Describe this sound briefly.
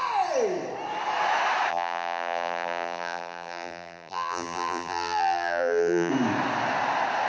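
Arena crowd yelling and cheering in two long waves. Each wave is set off by a long falling glide in pitch over the PA.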